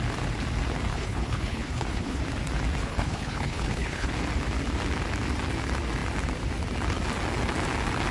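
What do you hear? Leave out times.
Steady rain falling: a continuous, even hiss with a low rumble underneath.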